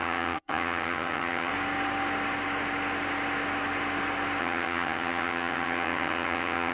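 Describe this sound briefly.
Engine of a tracked aerial boom lift running steadily, a constant hum with a few steady tones.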